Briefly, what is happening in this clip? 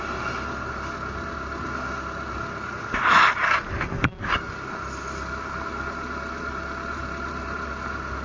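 Formula RP1 single-seater race car engine idling.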